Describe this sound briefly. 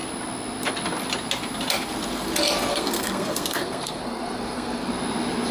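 Automatic walnut-cake baking machine running: a steady mechanical hum with frequent, irregular metallic clicks and clacks from its moving cast-iron molds and batter dispenser.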